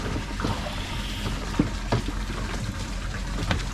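Water sloshing and trickling with scattered small splashes, over the steady low hum of a small engine running.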